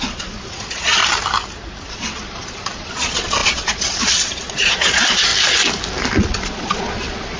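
Mostly near silence, broken by faint rustling and crinkling handling noises, strongest about five seconds in, and a soft knock about a second before the end.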